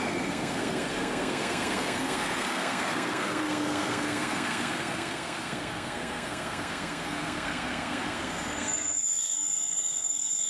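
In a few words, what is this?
train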